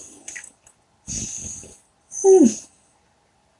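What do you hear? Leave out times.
A person breathing through the nose while chewing food, in several short hissy breaths.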